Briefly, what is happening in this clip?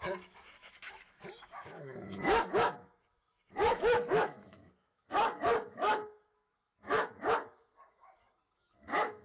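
German Shepherd barking in short runs of two or three barks.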